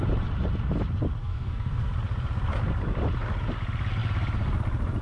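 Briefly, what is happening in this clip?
A vehicle on the move, with heavy low wind rumble on the microphone and a few brief knocks.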